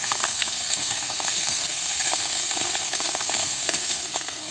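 Fresh curry leaves sizzling in hot oil in a steel wok, stirred with a metal spatula: a steady hiss with scattered small pops.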